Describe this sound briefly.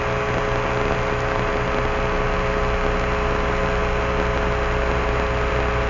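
Steady electrical hum with several fixed tones over a hiss, unchanging throughout: background noise of the recording or transmission.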